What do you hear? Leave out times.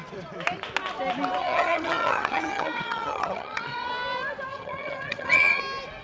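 Netball umpire's whistle giving short blasts.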